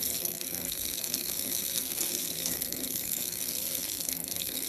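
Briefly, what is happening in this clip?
CO2 MIG welding arc crackling and sizzling steadily as a vertical bead is run with an upward half-moon weave.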